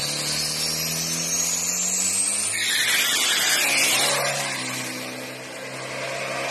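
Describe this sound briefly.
Turbo-diesel Toyota Fortuner launching hard at full throttle.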